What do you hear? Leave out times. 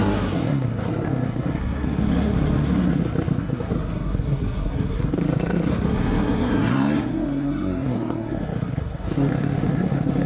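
Honda CRF450X single-cylinder four-stroke dirt bike engine under way, its pitch rising and falling over and over as the throttle is opened and rolled off, with a few brief drops in engine note.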